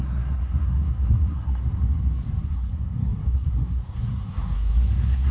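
A loud, steady low rumble at a highway roadside that wavers in loudness and has no clear engine tone.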